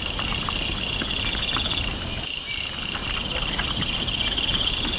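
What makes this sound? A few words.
insects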